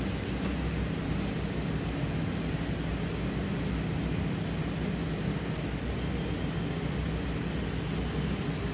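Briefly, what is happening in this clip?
2013 Chrysler Town & Country's 3.6-litre Pentastar V6 idling steadily.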